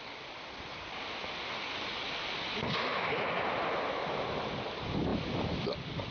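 Wind gusting across the microphone, rumbling and buffeting: it builds gradually, jumps to a strong gust about three seconds in, and keeps gusting with low rumbles.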